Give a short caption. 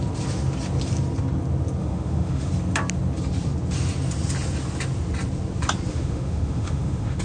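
Light scrapes, taps and rustles of moulding sand being brushed, sieved and pressed by hand into a metal casting flask, over a steady low hum.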